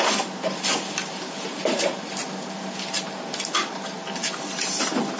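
Light taps and clicks of paper cupcake liners and silicone muffin moulds being handled and set down on a metal baking tray, a few separate knocks over several seconds, over a steady low hum.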